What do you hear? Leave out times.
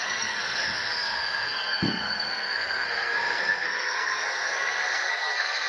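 Tsunami sound decoder in an Athearn GP49 model locomotive playing its simulated EMD diesel engine through the model's small speaker, with a high whine that dips in pitch and rises again, as the locomotive is brought down from a high speed step to a stop.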